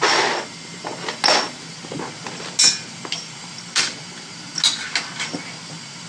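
Sharp metallic clinks and taps, roughly one a second, as a Bengal kitten knocks a cat collar against stainless-steel pet bowls on their wire stand. A brief rustle comes at the start.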